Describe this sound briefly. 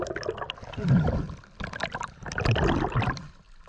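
Choppy sea water splashing and sloshing around a camera held at the surface, with gurgling each time it dips under.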